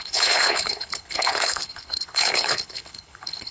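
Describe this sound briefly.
Small plastic ball rolling and rattling around the track of a cat's circular track-and-scratcher toy, set going again and again: about a dozen short rolling runs at uneven intervals.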